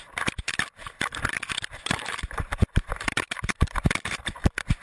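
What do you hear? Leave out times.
Collar-mounted camera on a running dog, knocking and rattling with every stride, mixed with paws crunching over gravel and snow.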